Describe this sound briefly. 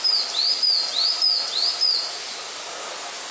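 A small songbird singing a repeated phrase of four or five high, arched notes.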